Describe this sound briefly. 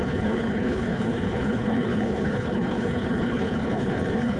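Leaf-blower-fed waste-oil foundry burner running steadily.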